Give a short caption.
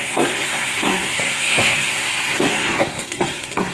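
Chopped onions, tomatoes and green chillies sizzling in oil in a nonstick frying pan while a wooden spatula stirs them, with irregular scrapes and taps against the pan. They are being fried until brown.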